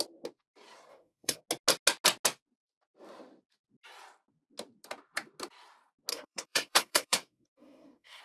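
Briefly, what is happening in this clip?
Small magnetic balls clicking sharply as they snap together, in quick runs of four to six clicks, with soft rustling of the balls between the runs.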